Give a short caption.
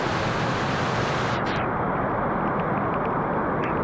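Heavy rain pouring down in a dense, steady rush, with a few sharper splatters standing out now and then.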